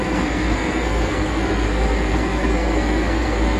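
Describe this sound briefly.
Sunflame induction cooktop being switched on and set.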